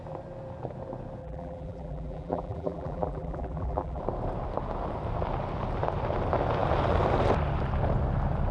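Ford Bronco Badlands driving by on a gravel trail: tyres crunching over gravel with scattered sharp pops of stones, growing louder as it approaches and passing close about seven seconds in. After that the hiss drops away and the engine's low, steady drone is left as it pulls away.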